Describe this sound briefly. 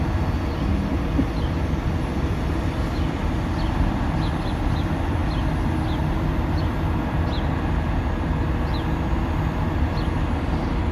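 Mobile crane's diesel engine running steadily, a low even rumble.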